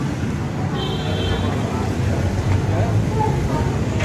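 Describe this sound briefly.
Steady low rumble of city street traffic.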